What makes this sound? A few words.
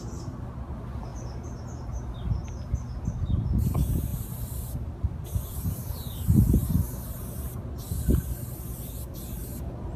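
spray can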